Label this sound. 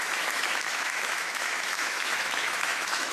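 applause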